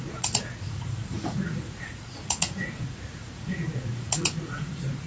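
Computer mouse button clicking three times, each a quick press-and-release double click: about half a second in, about two and a half seconds in and near the end.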